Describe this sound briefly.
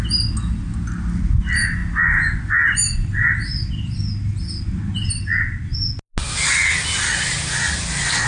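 Crows cawing over and over, several birds calling across one another in short harsh calls, over a low steady rumble.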